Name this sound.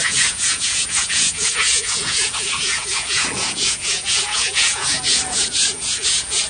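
scrubbing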